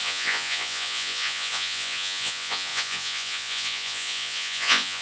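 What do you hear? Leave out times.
Chopped onions dropped into hot oil in an iron kadhai.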